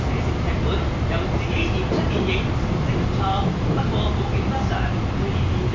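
MTR Kinki Sharyo–Kawasaki electric train heard from inside the carriage while running through an underground tunnel: a loud, steady low rumble of the running train, with passengers' voices over it.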